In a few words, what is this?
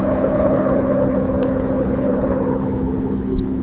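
drone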